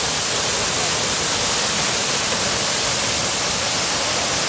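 Waterfall of muddy flash-flood rainwater pouring down a rock cliff: a steady rushing hiss of falling water.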